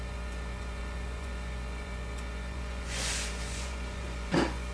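Steady electrical mains hum, with a brief soft hiss about three seconds in and a single sharp tap about four and a half seconds in, the loudest sound here.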